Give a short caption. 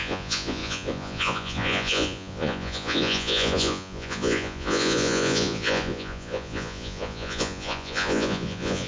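Close-miked wet chewing, biting and slurping of braised whole baby octopus, with many small sticky mouth clicks and smacks.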